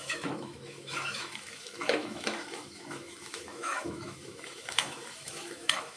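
A steel spoon scraping and clinking against a kadai while sliced onions are stirred and fried. The strokes are irregular, about one a second, with the two sharpest knocks in the last couple of seconds.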